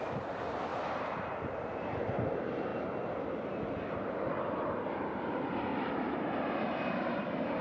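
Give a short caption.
Embraer E175 regional jet on final approach with gear down, passing low and close.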